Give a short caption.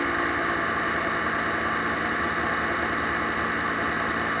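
Motorcycle engine running steadily while riding, mixed with wind and tyre noise on a wet road.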